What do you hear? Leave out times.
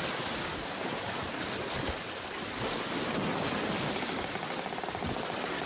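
Sea water washing and splashing around a sailing boat, with wind.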